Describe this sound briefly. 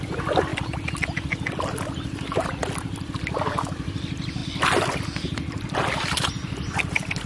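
Hooked catfish thrashing in shallow river water.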